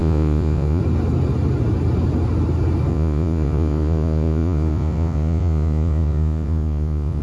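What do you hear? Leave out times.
Inside the cabin of a Bombardier CRJ-900 rolling on the runway after landing.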